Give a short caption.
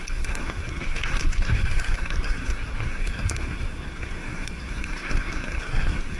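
Mountain bike riding over a rough, stony dirt track: tyres rolling over gravel and rocks with the bike clattering over bumps, under a steady rumble of wind on the microphone.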